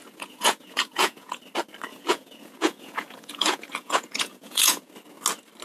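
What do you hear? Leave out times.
Close-miked chewing of mouthfuls of fried rice, with irregular crunchy bites and wet mouth clicks, a few louder crunches coming in clusters.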